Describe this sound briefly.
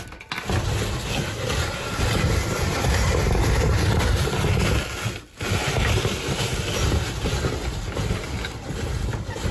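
Hand-cranked metal meat grinder crunching dry, crunchy sticks into crumbs: a continuous grinding and crackling.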